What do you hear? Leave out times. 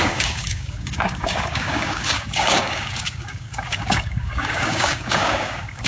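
Muddy water being bailed by hand from a shallow pool with a bucket and a sandal: irregular splashes and sloshes of water scooped and thrown out, over a steady low rumble.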